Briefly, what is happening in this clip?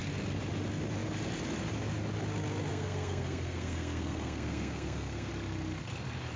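Motorcycle engine running steadily while riding, heard from on the bike, with wind noise over the microphone.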